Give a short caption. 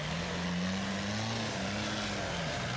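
Off-road 4x4 engine revving hard and unevenly while working through mud.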